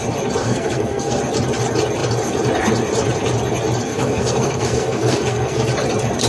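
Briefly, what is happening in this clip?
Steady low hum with room noise, with a few faint rustles and clicks as felt pieces are handled.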